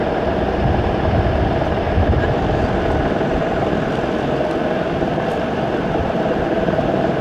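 A vehicle engine idling steadily, a low rumble with a steady hum over it.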